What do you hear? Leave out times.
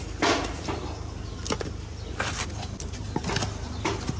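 Firewood being laid on a stone hearth: irregular wooden knocks and scrapes, about half a dozen.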